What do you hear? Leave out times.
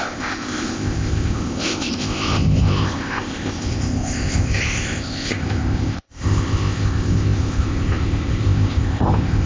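A truck engine running steadily under the hiss of a fire hose spraying water onto a smoldering semi truck, with indistinct voices now and then.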